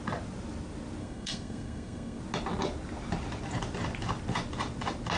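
Small irregular clicks and taps of a precision screwdriver turning out the tiny screws of a 2011 Mac mini's Wi-Fi card: a few isolated clicks at first, then clicking more often from about the middle on.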